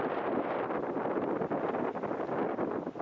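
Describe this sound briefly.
Wind buffeting the microphone: a loud, steady rush with several brief dips where gusts let up.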